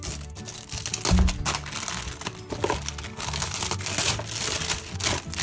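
Shiny blue gift wrap crinkling and tearing as it is pulled open by hand, with irregular crackling and a few loud sharp rips, the loudest about a second in and about four seconds in.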